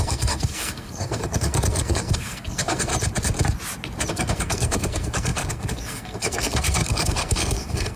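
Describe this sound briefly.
Scratch-off lottery ticket being scratched, its coating scraped away in quick repeated strokes with a few short pauses.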